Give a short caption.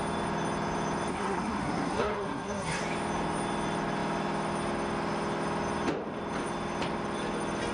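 A large vehicle engine running steadily at a constant pitch.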